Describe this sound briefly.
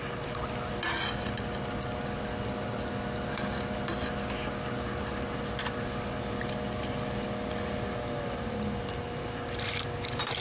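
Alphacool D5 water-cooling pump running in a test loop with a faint, steady hum.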